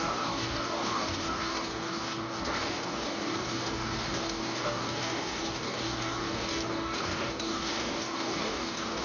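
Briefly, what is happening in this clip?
Electric arc welding on a steel dump truck bed.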